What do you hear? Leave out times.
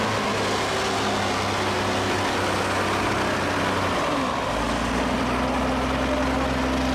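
Diesel engine of a 6x6 Mercedes-Benz trial truck running steadily under load over rough ground.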